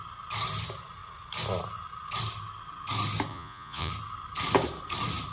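Small electric gear motors of a 4WD stunt RC car whirring in short bursts, about eight times, as it is driven forward and back on a tabletop. A steady high tone sounds under the bursts.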